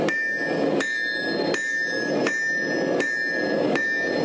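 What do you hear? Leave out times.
Hand hammer forging a red-hot steel bar into a graver blank on a small steel anvil. A steady, even run of blows, with a bright high ring from the anvil carrying on between strikes.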